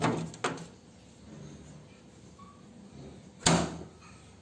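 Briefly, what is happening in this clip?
Plastic kick panel at the base of a Modena front-loading washing machine being pried off and handled.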